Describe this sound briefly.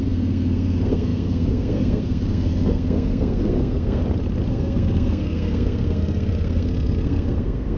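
Motorcycle engine running at road speed, with wind rushing over the microphone.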